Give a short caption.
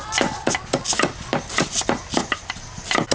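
Cleavers slicing lemongrass on wooden chopping boards.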